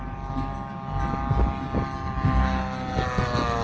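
Radio-controlled aerobatic biplane's 100 cc engine and propeller droning in flight, the pitch sliding slowly down as it passes. Low rumbling thumps run underneath.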